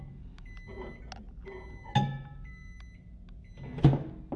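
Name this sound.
microwave oven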